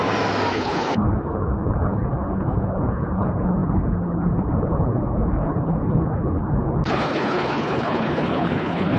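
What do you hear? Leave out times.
Loud jet roar from the Blue Angels' F/A-18 Hornets passing overhead in formation.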